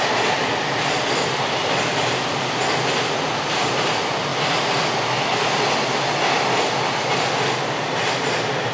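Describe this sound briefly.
Freight train of container wagons passing through a station at speed.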